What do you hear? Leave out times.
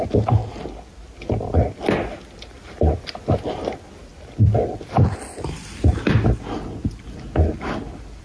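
Dog in labour moving about on the bedding of a whelping box: irregular rustling and soft thumps, some louder knocks scattered through.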